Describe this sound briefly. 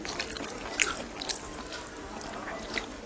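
Close-up eating sounds of rice and curry eaten by hand: wet chewing and irregular smacking clicks as the fingers mix rice on the plate and the mouth chews, over a low steady room hum.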